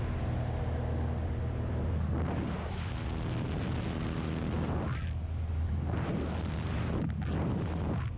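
Wind rushing and buffeting the microphone in uneven gusts through the open door of a small high-wing propeller plane, over the steady drone of its engine and propeller.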